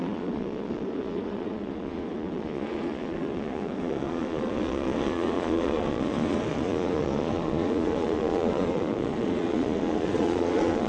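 Engines of several street stock race cars running hard around a dirt oval, a steady drone that gets a little louder over the last few seconds.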